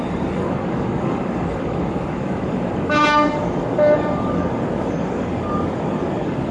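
A horn gives a short toot about three seconds in, then a briefer second toot, over a steady background rumble.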